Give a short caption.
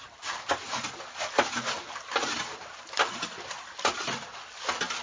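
Hands splashing and scooping through shallow muddy water.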